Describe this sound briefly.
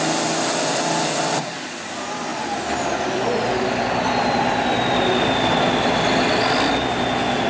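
Turbocharged diesel engine of an International 1466 pulling tractor at full throttle against the sled, its note sagging slowly as the pull goes on.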